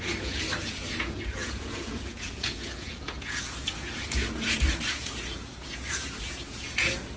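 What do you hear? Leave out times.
Hands rubbing balm into a freshly shaved scalp and face: faint, irregular skin-on-skin rubbing.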